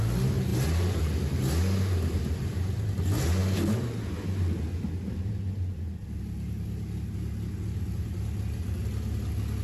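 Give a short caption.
Dodge Viper SRT-10's 8.3-litre V10 idling.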